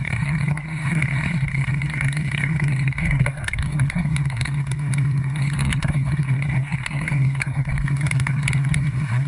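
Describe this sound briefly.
Steady low rumble of wind and road noise from a moving bicycle, picked up through a bike-mounted camera, with scattered small knocks.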